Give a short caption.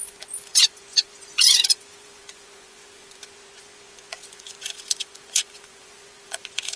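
Small wooden offcuts clacking and knocking against each other and the bench as they are glued and pressed together edge to edge, in short irregular knocks with a few brief scrapes, over a faint steady hum.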